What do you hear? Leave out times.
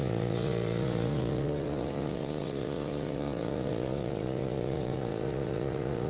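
A car's engine held at high, steady revs through a long burnout, its rear tyres spinning on the asphalt; the pitch wavers slightly a couple of times.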